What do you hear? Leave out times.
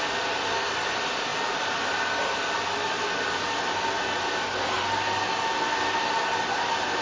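LL-A320 robot vacuum cleaner running: a steady whir of its motor and suction, with faint whining tones that shift in pitch now and then.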